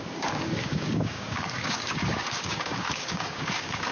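Wet, soapy cotton clothes rubbed and squeezed by hand in a plastic washbasin, making irregular squelching and slapping strokes, the loudest about a second in.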